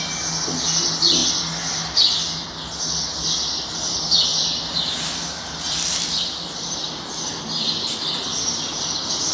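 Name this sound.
bird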